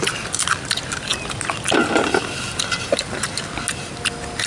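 Two people biting and chewing slices of papaya: a string of short, sharp, wet mouth clicks and crunches, with a louder bite about two seconds in.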